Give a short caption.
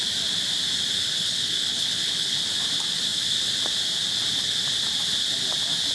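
A steady, high-pitched insect chorus, one unbroken drone, with a few faint clicks.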